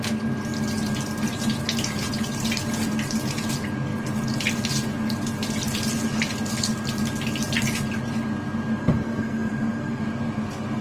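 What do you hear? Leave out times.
Water running steadily through a shower mixer, a continuous rush with a steady hum underneath.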